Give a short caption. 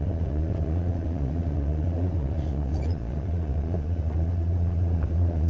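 Concrete mixer truck's diesel engine running with a steady deep rumble.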